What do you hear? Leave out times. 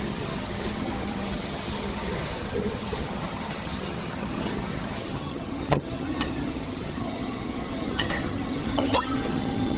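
Bungeoppang batter sizzling in hinged cast-iron fish-shaped molds over gas burners, with the clink of a metal batter dispenser and spatula against the iron.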